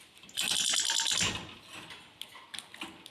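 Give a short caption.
Small cage birds, European goldfinches and a canary, at a seed dish. Two bursts of rapid, high, buzzy pulsing.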